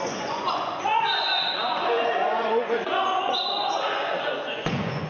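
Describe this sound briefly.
Futsal ball being kicked and bouncing on a hard indoor court, with sharp impacts scattered through, while players' voices call out throughout in an echoing sports hall.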